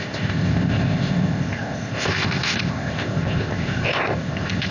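Paper sheets and a small plastic parts bag rustling and crinkling as they are handled, in short bursts about two seconds in and again around four seconds, over a steady low hum.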